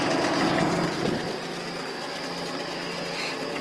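Steady hum of a room air conditioner running, with a faint high-pitched whine over it.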